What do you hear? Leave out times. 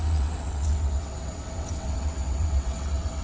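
Freight train rolling slowly past: a low rumble, with a thin high-pitched squeal that slowly rises in pitch and holds steady.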